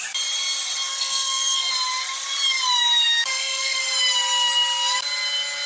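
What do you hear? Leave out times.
Hand-held power tools working wood.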